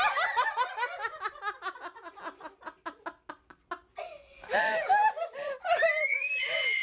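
A woman laughing hard and helplessly: a long run of quick "ha-ha" pulses that gradually fades, then a fresh burst of laughter about four seconds in that climbs to high-pitched squeals near the end.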